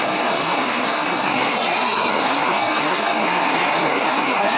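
Scania K410 coach's 13-litre six-cylinder diesel engine running as the bus pulls away, with a short hiss about two seconds in.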